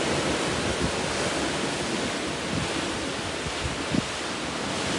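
Steady rush of the sea churning along a moving cruise ship's hull, heard from a high balcony with wind blowing on the microphone. One brief bump a little after four seconds in.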